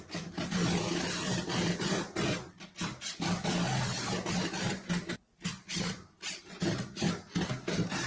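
Cordless drill-driver running in bursts, driving wood screws through a metal pipe flange into stacked wood slices. There are short breaks between runs, a few seconds apart.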